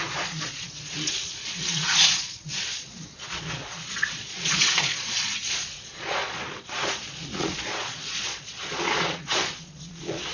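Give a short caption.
Water running in short irregular surges, with small clicks and knocks in between.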